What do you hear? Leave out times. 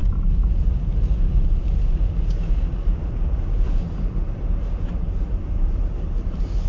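Tyre and road rumble heard inside the cabin of a car driving slowly over a snow-covered road.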